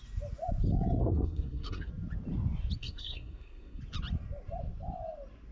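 Spotted dove cooing twice, short low calls, with sharp high chirps from smaller birds in between, over bursts of low rumble that are loudest about half a second in.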